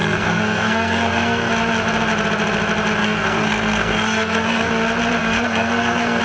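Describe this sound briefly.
Multirotor drone's electric motors and propellers whining steadily, heard from the camera on board, the several tones drifting slowly up and down in pitch together.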